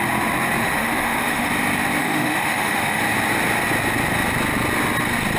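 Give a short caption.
SK modified race car's carbureted small-block V8 running hard at racing speed, heard up close from on board. Its pitch rises and falls gently as it is driven through the laps.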